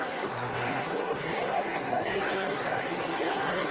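Crowd chatter: many voices talking over one another at a social gathering.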